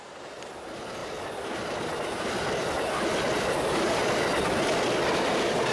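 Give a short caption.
Amtrak passenger train passing close by at speed, steel wheels running on the rails.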